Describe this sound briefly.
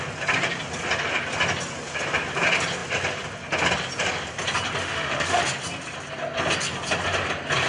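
Hidromek hydraulic excavator's diesel engine running steadily as its bucket works through demolition rubble.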